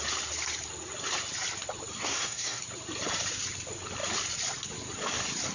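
Muddy water splashing and sloshing, a splash about every half second, as a shovel scoops water and throws it over a carabao wallowing in a mud pool.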